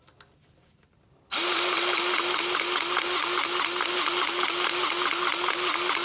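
Cordless grease gun starting about a second in and running with a rapid, even pulse as it pumps grease into a trailer's wheel bearing.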